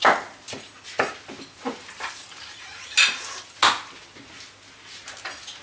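A knife and a raw wild boar leg knocking and clattering on a wooden cutting board while the leg is cut through at the knee joint and turned over. The sharp knocks come irregularly, loudest near the start and a little past the middle, and fade to faint ticks near the end.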